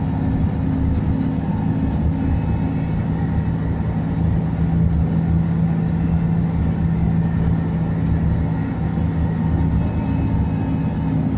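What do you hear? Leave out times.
Scania N113DRB double-decker bus's rear-mounted engine running steadily under way, heard from inside the passenger saloon as a constant low hum with road noise and a faint higher whine.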